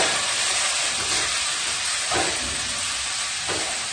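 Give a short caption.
Chicken and onion sizzling as they fry in oil in a pot with spices just stirred in. A wooden spoon stirs them, scraping and knocking against the pot now and then.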